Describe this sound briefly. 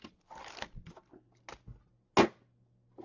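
Plastic wrapping crinkling and hockey card packs being handled, in short irregular crackles.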